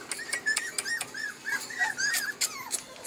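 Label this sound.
puppy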